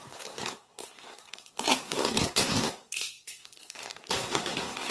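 Plastic mailer bag crinkling and tearing as it is opened by hand, in several separate bursts of rustling, the loudest near the end.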